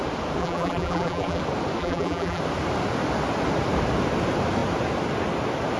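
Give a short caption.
Ocean surf washing onto a beach: a continuous hiss and rumble of breaking waves that swells gently in loudness now and then.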